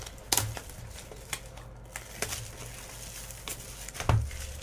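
Cellophane shrink wrap being torn and pulled off a cardboard trading-card hobby box, with irregular crinkling and sharp crackles. There is one louder dull thump a little after four seconds in.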